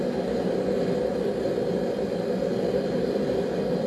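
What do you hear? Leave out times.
Forge burner running with a steady, unbroken low rushing noise while a knife blade is brought back up to hardening heat just before the quench.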